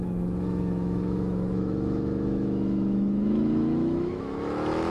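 Ram 1500 TRX's supercharged 6.2-litre V8 running hard off-road, holding a steady note for a few seconds, then dipping briefly and rising in pitch as it revs up near the end.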